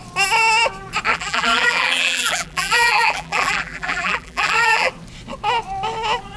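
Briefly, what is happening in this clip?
Newborn baby crying in a series of wavering wails.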